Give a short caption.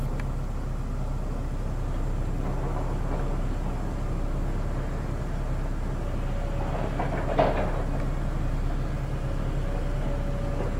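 Hydraulic excavator's diesel engine running steadily while it tears at a collapsed steel building frame, with a few sharp metal clanks and crashes of debris.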